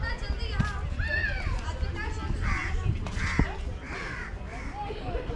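Birds calling over and over, a short call about every second, over a steady low rumble.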